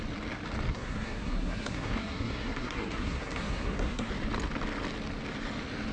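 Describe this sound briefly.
Wind buffeting the microphone over a mountain bike rolling across a rocky dirt trail, its tyres crunching on gravel and rock with frequent small clicks and rattles.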